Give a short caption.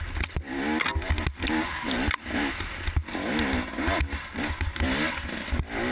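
Enduro motorcycle engine revving up and down continuously, pitch rising and falling as it is ridden over a rough dirt trail, over a low rumble.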